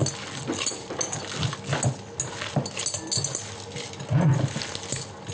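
Hand squishing and kneading sticky tamarind pulp in a bowl: soft wet squelches with light clicks and crackles, and one louder low thump about four and a half seconds in.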